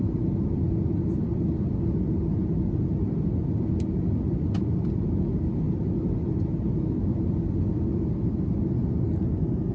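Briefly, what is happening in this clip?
Steady cabin roar inside a Boeing 737 MAX 9 in flight: its CFM LEAP-1B turbofan engines and the rushing airflow heard through the fuselage as a deep, even rumble.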